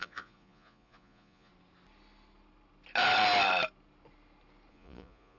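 A loud man's burp lasting under a second, about three seconds in, inside a car's cabin. A few small clicks come near the start, over a low engine hum.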